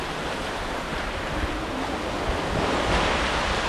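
Small sea waves breaking and washing over shoreline rocks in a steady surf wash, with wind buffeting the microphone in a low rumble.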